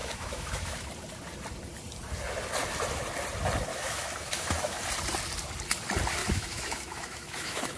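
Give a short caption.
A swimmer jumping into a swimming pool.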